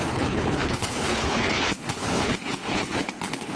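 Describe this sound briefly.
Aerial fireworks going off in quick succession.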